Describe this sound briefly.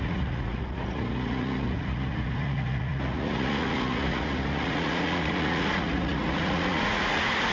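Dirt-track stock car's engine heard from inside the cockpit, running hard.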